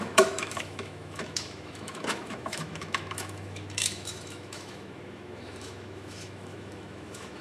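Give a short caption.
Electrical cable ends being stripped by hand with metal hand tools: irregular clicks, snips and scraping, with a few sharper clacks.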